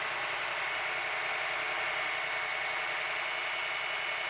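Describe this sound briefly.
Claw truck's engine running steadily under load from its hydraulic grapple boom, with a steady whine over the engine noise.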